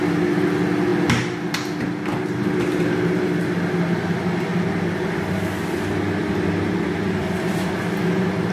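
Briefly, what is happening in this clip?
Steady machine hum holding a few even tones.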